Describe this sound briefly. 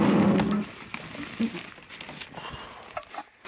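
Cardboard boxes and their contents being handled and rummaged through: rustling, scraping and light knocks throughout.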